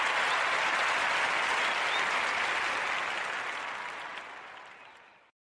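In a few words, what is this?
applause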